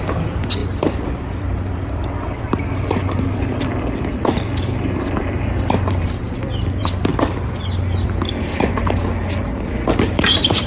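Tennis rally on an outdoor hard court: racket strikes and ball bounces, a sharp pop about every one and a half seconds, with a quick cluster of hits near the end.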